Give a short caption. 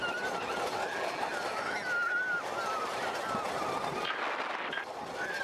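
Suspended roller coaster running at speed: a loud, steady rush of wind across the ride camera's microphone, with a high wavering squeal over it through most of the ride.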